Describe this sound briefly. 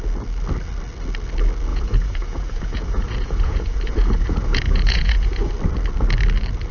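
Water splashing and lapping against the bow of a paddled kayak or board.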